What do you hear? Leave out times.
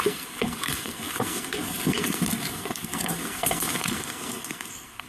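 Footsteps through dry brush and leaf litter.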